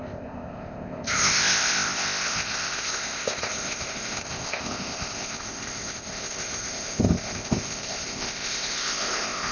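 Dosa batter sizzling on a hot, oiled tawa. The sizzle starts suddenly about a second in, as the batter meets the hot pan, and goes on steadily while a steel ladle spreads it.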